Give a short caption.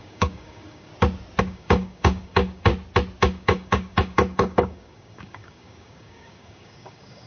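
Hammer blows on bamboo, nailing strips onto a gate post.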